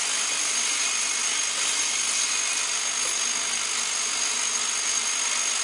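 Vibratory bowl feeder running, a steady high-pitched hiss of small stamped steel compressor feet chattering against each other and the bowl as they are shaken round toward the outlet chute, with a faint steady high whine over it.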